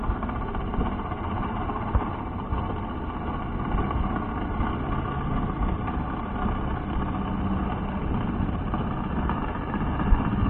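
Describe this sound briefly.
A steady low engine-like hum picked up by a camera underwater.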